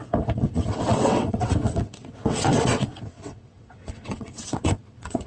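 Rustling and light clicks of cardboard and plastic packaging being handled as a retail box is opened. There is one louder rustle about two and a half seconds in, then only sparse small clicks.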